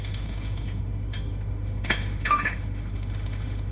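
Stainless steel measuring cups clinking against a stainless steel mixing bowl as chocolate chips are tipped in: a rattle during the first second, then a few sharp metal clinks about two to two and a half seconds in, one of them ringing briefly.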